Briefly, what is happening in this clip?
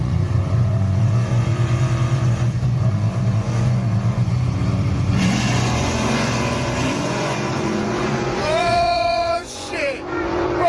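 The engine of a donk drag car on big rims.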